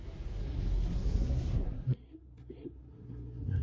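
A rushing noise swells for about two seconds and cuts off sharply, followed by two short beeps. Then a car engine builds under hard acceleration, heard from inside the cabin at a drag-race launch.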